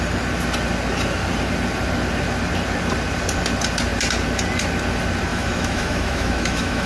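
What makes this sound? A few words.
hand tool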